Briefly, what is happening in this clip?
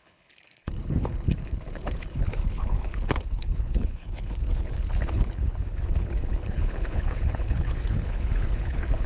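Specialized Rhyme FSR plus-tire mountain bike riding fast over a loose, rocky trail, heard from a camera mounted on the bike: a loud low rumble with many sharp clicks and rattles from the stones.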